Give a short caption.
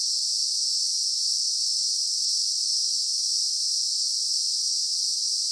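Steady, unbroken high-pitched insect chorus with no pauses or changes in level. No koala calls are heard.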